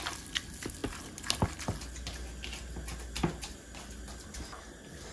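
Hands squishing and kneading seasoned gamtae seaweed in a plastic bowl: soft wet squelches with scattered sharp little taps.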